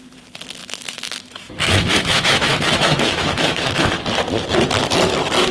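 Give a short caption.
Knife sawing back and forth through a crusty, freshly baked baguette on a wooden board, the crisp crust crackling as it cuts.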